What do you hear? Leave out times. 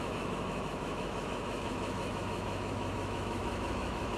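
Diesel-electric locomotive's engine running steadily as it pulls a passenger train away at low speed, with the coaches rolling past.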